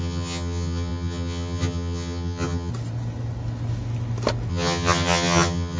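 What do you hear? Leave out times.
Short scrapes of wet cement mortar being pressed and smoothed by hand around a PVC drain pipe, in a few brief bursts with small clicks between, over a steady low hum.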